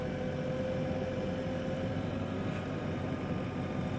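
JCB 3DX backhoe loader's diesel engine running steadily while its hydraulics raise the backhoe arm, with a steady whine over the engine rumble.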